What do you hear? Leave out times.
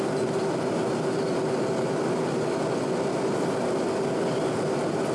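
Steady in-flight cabin noise of an Airbus A330-200 with Rolls-Royce Trent 700 engines, heard inside the cabin: a constant rush of airflow and engine drone with a steady hum running through it.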